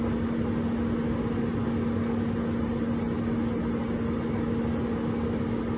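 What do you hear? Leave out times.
Hinode-type flat grain dryer's burner and blower running lit.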